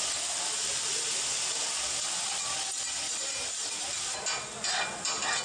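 Vegetables steaming and sizzling on a hot teppanyaki griddle: a loud, steady hiss. Near the end, metal spatulas start clattering and scraping rapidly against the steel plate.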